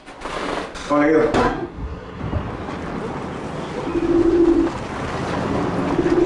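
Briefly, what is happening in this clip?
Doves or pigeons cooing.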